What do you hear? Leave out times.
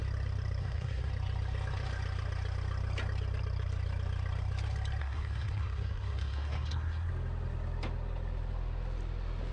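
Ferguson TED20's 2.1-litre four-cylinder petrol/TVO engine running steadily under load, pulling a two-furrow mounted plough through the soil. A few sharp clicks sound over the engine.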